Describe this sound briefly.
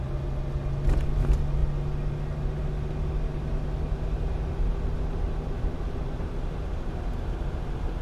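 Car driving at road speed.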